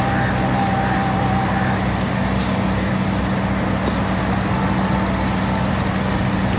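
Steady low machine-like hum, with a short high chirp repeating evenly about every three quarters of a second over it.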